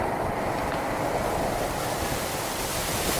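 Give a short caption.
Riding in a motorbike-drawn tuk-tuk carriage: the motorbike's engine runs steadily under road and wind noise, with street traffic around.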